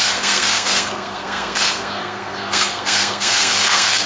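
Aerosol spray can sprayed in a series of short hissing bursts, about seven in all, the last one longer at almost a second.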